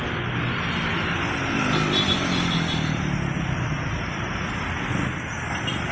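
Road traffic passing: a container truck and motorcycles driving by with steady tyre and engine noise. One engine's note rises and falls about one and a half to three and a half seconds in.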